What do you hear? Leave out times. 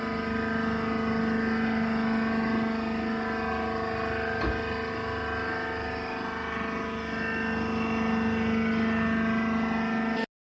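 Hydraulic press baler's power unit, an electric motor driving the hydraulic pump, running with a steady hum.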